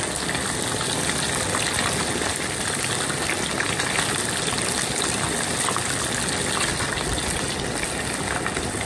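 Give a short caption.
Battered pieces of puffer fish deep-frying in hot oil in a wok.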